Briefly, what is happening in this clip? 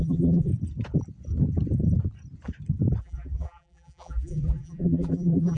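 Footsteps on a dry dirt trail.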